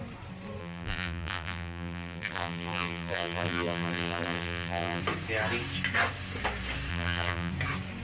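Metal spatula stirring and scraping pav bhaji vegetables around a metal kadhai, with the spiced mixture sizzling as it fries. The scraping strokes start about a second in and come again and again.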